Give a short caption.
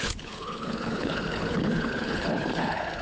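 Mountain bike riding over a dirt forest trail: the tyres run on the dirt and the bike rattles with frequent clicks and knocks over the rough ground.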